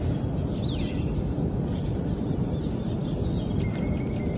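Outdoor ambience: a steady low rumble with a few faint bird chirps scattered through it.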